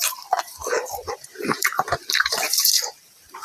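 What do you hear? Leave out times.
Close-miked wet chewing and lip smacking of a man eating rice and fish curry, with irregular clicks from the mouth, and soft squishing as his fingers mix rice into the gravy.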